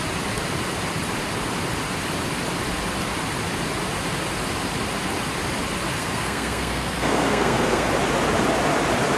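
Steady rush of a shallow mountain river flowing over and around rocks. A little over six and a half seconds in, the sound switches abruptly to a louder, fuller rush of water.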